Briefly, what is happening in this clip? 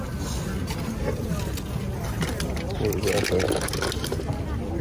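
Background voices in a busy outdoor market.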